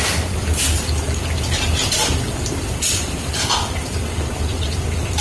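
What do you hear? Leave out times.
Broth bubbling in a large pan of simmering beef brisket and offal, with irregular bubble pops over a steady low hum.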